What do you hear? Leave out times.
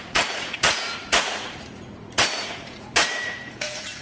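Rapid semi-automatic pistol fire in two strings.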